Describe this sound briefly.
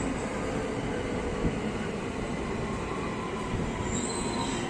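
JR West 281 series 'Haruka' limited express electric train pulling out and accelerating past.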